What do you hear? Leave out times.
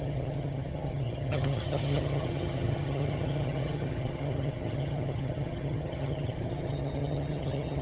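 Car engine idling while stopped, a steady low hum.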